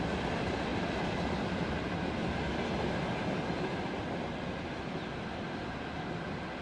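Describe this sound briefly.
Train running along the track at speed: a continuous, steady rolling noise with a faint steady whine.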